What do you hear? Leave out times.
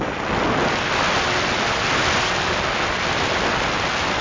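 Wind rushing over the on-board action camera's microphone as the FPV model plane flies fast and low.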